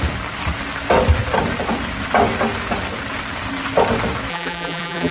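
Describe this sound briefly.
A few light metallic clinks and knocks from an aluminium camp kettle handled on the wire grate of a Coleman Dual Fuel camp stove, over a steady faint hiss.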